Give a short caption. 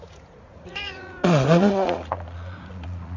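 Domestic cat meowing close by.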